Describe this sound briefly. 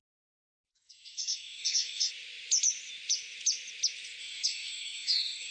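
Wild birds chirping in short, sharp high notes over a steady high hiss.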